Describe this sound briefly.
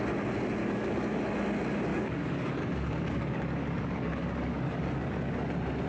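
Military vehicle's engine and drivetrain running, heard from inside the crowded troop compartment: a loud, steady rumble with a droning whine, its character changing abruptly a few times.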